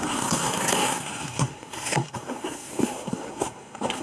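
Packing tape on a cardboard shipping box being slit with a blade and the flaps pulled open: scraping and rustling of tape and cardboard, with a few sharp snaps in the first half, then quieter handling.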